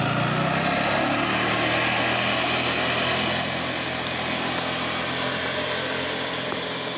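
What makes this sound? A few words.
vehicle engine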